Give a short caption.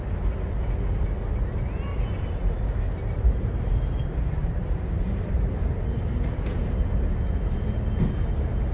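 Freight train of tank cars and covered hoppers rolling past: a steady rumble of steel wheels on rail, with a faint high squeal now and then.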